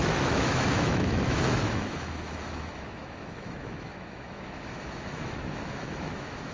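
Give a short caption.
Airflow rushing over the microphone of a camera mounted on a flying Dynam Waco electric RC biplane.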